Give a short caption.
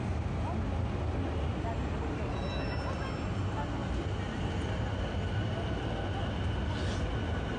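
Steady city ambience outside a railway station.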